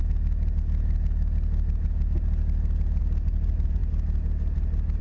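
Audi A4 3.0's engine idling steadily through its stock exhaust, heard close at the tailpipe as an even, low rumble. Near the end it begins to cut out.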